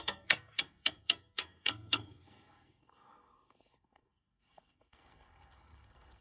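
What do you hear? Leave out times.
Hammer knocking a steel Panhard rod bolt into its mount.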